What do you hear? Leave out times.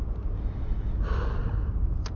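Wind rumbling on the microphone.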